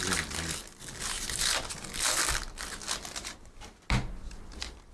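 Foil wrapper of a Panini Donruss basketball card pack being torn open and crinkled by hand, in several rough tearing bursts, the loudest about two seconds in. A short knock follows a little after four seconds in.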